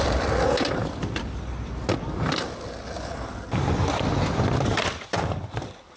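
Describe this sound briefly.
Skateboard wheels rolling over concrete and paving, broken by many sharp clacks of the board popping and landing.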